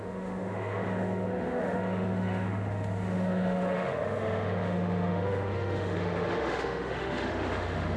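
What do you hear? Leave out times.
Twin Pratt & Whitney R-1830 radial engines and propellers of a Consolidated PBY-5A Catalina amphibian flying past low.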